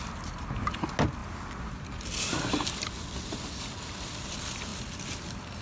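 A single sharp click about half a second in, then soft rustling, over low steady background noise.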